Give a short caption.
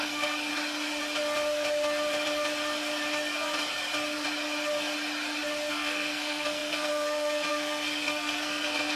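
CNC router spindle running at speed while its bit carves a relief pattern into a wooden door panel. A steady pitched whine over an even rushing noise, with no pauses or changes.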